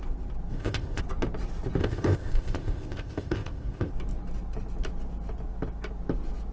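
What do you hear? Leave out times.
Hands rubbing and pressing a glued decking strip onto a plastic model deck section, with scattered light clicks and taps of the plastic part against the work surface.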